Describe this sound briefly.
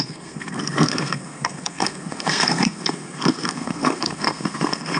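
Shotgun shells clinking and rattling as they are taken from a cardboard box and handled at a padded gun case: irregular sharp clicks, a few louder than the rest, with light rustling in between.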